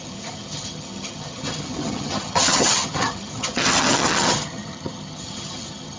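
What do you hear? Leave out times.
Metal parts of an open display freezer being handled during fan fitting.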